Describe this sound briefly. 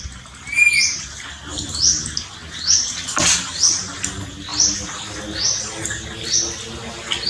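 A bird chirping over and over outdoors.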